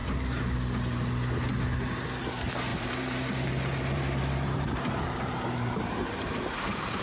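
Vehicle engine running steadily under load while a mud-stuck jeep is towed out, its wheels slipping, with an even rushing noise over it. The engine's hum drops away about six seconds in.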